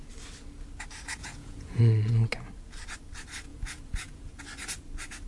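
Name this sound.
writing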